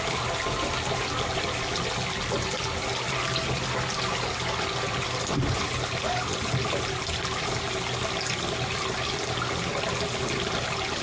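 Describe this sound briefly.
Kitchen tap running a thin, steady stream of water into a mug in a stainless steel sink, trickling and splashing.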